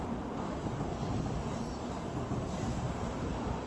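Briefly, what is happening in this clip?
Shinkansen high-speed train running through the station.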